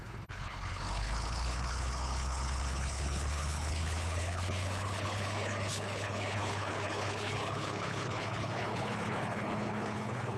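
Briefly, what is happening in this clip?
Case IH 1455 XL tractor's six-cylinder diesel engine running steadily under load while pulling a plough through the soil.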